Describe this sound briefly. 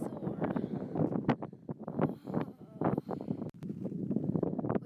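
Very loud wind buffeting an iPhone's microphone, in uneven gusts that swell and dip.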